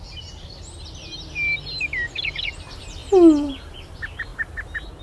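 Birds chirping and twittering over a faint outdoor hiss, with a loud falling whistle about three and a half seconds in, then a quick run of five short notes.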